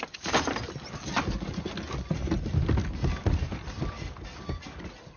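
Horse-drawn wooden wagon pulling away: hooves clip-clopping on dirt, with the wagon's wheels and body rattling and knocking.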